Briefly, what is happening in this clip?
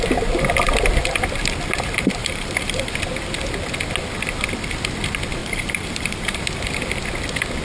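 Underwater ambience heard through a submerged action camera.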